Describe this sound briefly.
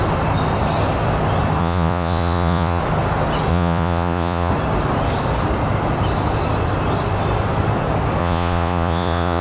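Open-country field ambience.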